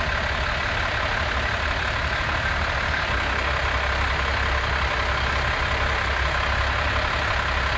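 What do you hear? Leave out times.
New Holland T6050 tractor's diesel engine running steadily under load while pulling a plough through the soil.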